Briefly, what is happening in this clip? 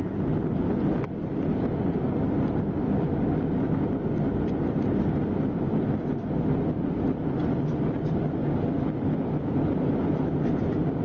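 Steady cabin noise inside an airliner during its descent: the even rush of engines and airflow, strongest in the low and middle range.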